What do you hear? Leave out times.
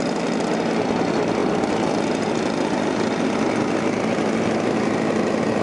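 Small internal-combustion engines of a large radio-controlled model seaplane, two engines mounted back to back in a push-pull nacelle, running steadily and loudly without change of speed.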